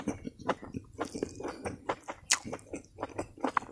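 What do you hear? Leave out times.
Close-miked chewing as a person eats mutton curry and rice by hand.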